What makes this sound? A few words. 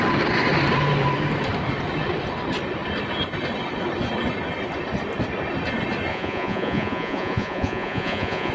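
passenger train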